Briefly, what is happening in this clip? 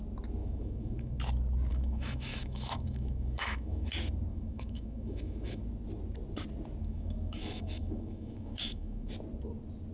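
Dry edible clay being crunched and chewed in the mouth: irregular sharp crunches, a few of them louder than the rest.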